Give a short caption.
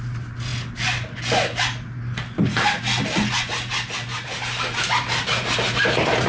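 Hacksaw cutting through PVC pipe with fast back-and-forth strokes. It comes in several spells.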